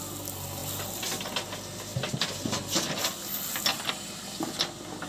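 JCB 3DX backhoe loader's diesel engine running steadily, with a run of sharp clanks and rattles from the backhoe arm and bucket through the middle as it digs and dumps soil.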